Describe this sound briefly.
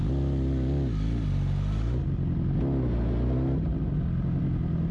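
Suzuki GSX-R1000 K8 inline-four engine running at low revs as the bike rides off slowly.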